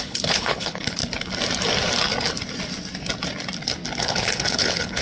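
Frozen riced cauliflower pouring out of a plastic bag into an aluminium foil pan and being spread by hand: a steady run of small clicks and crinkles from the frozen bits, the bag and the foil.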